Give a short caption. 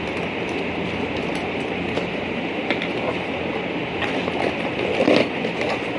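Handling noises from a zippered fabric pouch and its plastic packaging: scattered rustles and small clicks over a steady hiss.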